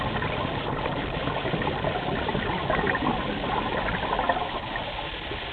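Scuba diver exhaling through a regulator, heard from the helmet camera underwater: a long stream of bubbling that eases off about five seconds in.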